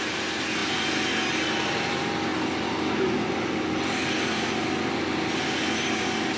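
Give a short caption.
CNC plasma cutter's torch hissing steadily as its arc cuts through steel plate.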